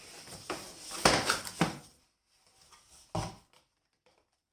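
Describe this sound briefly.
Cardboard box and plastic packaging of a Philips Hue LightStrip being opened and handled, with irregular bursts of rustling and crinkling.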